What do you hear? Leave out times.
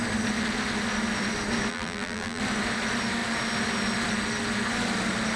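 DJI 450 quadcopter's electric motors and propellers humming steadily in flight, picked up by the camera mounted on the drone, over a steady rushing noise.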